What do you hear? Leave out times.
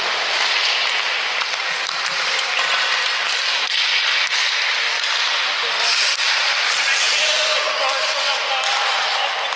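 Ice hockey shooting practice: sharp knocks of a stick on a puck and of pucks striking the goalie's pads and the boards, scattered over a steady loud hiss.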